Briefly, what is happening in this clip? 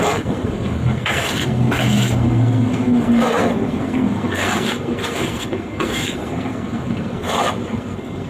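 A small pointed trowel scraping grey tile mortar off a flat trowel and spreading it: a string of about ten short, irregularly spaced scrapes.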